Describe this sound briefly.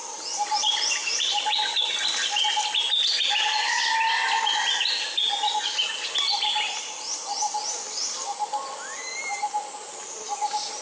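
Birds calling in the trees.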